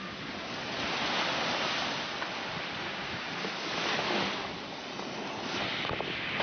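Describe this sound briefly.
Small waves washing onto a sand beach.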